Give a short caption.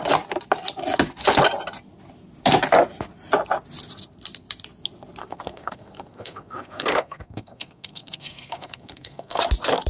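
A series of sharp clicks and knocks.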